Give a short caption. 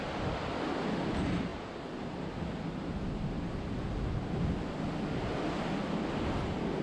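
Strong wind gusting across an open cruise-ship deck and buffeting the camera microphone.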